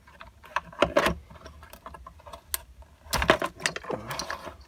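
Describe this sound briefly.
Hands working in an electric scooter's metal deck compartment, pulling at wiring and plastic connectors: irregular clicks, taps and rustles.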